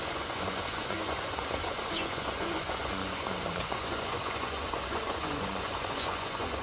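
Starch-coated potato pieces frying in hot oil: a steady, dense sizzle of bubbling oil.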